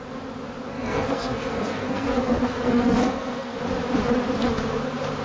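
Steady buzzing hum of many honey bees swarming around an opened hive and the frame being lifted from it, with a brief louder handling noise about two and a half seconds in.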